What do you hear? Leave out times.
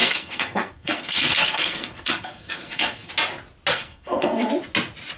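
Cocker spaniel sneezing again and again.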